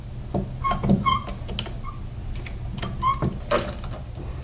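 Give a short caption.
Small metal hardware clicking and clinking as screws and rubber feet are handled and fitted to a stone base plate.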